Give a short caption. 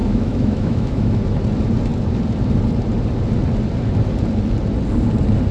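Steady low road rumble inside a moving vehicle's cabin at about 80 km/h, with engine noise and tyres on the wet road.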